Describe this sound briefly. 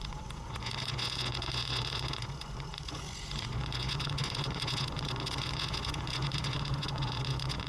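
ATV engine running at low speed along a rough dirt trail, with scattered knocks and rattles as the machine bounces over bumps.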